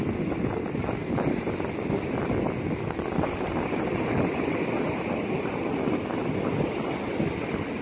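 Wind buffeting the microphone in a steady, gusty rumble, over ocean surf breaking on the beach.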